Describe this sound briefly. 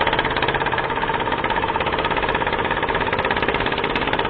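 A motor engine running steadily with a fast, even pulsing chug.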